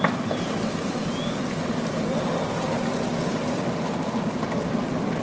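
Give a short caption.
Burning boat: a steady rush and crackle of the fire.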